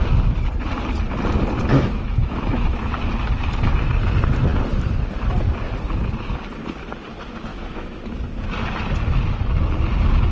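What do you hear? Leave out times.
Wind buffeting a GoPro action camera's microphone during a fast mountain-bike descent on a dirt trail, mixed with tyre noise and scattered knocks and rattles from the bike over bumps.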